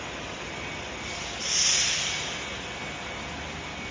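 A bus's air brakes let out one sharp hiss about one and a half seconds in, fading over about a second. Under it runs a steady wash of rain and wet-road traffic noise.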